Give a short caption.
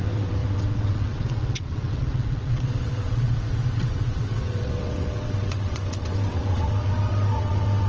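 Mobile crane's diesel engine running steadily, heard from inside the operator's cab.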